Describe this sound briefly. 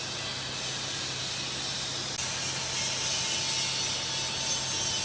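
Automatic double-wire chain link fence machine running: a steady motor hum under the scraping, rubbing sound of steel wire being bent and woven into diamond mesh, which swells and eases several times.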